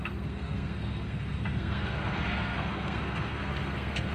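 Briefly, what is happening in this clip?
Diesel engine of a tracked heavy machine running steadily at idle close by, a low continuous rumble.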